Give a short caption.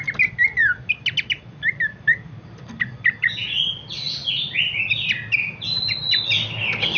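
Pelanduk semak (Horsfield's babbler) singing in bursts of loud, rapid chattering phrases, several ending in quick descending trills.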